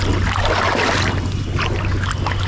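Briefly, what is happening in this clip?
Outdoor ambience.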